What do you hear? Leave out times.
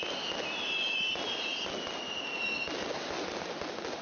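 Professional aerial fireworks display: a continuous run of shell bursts and crackling bangs.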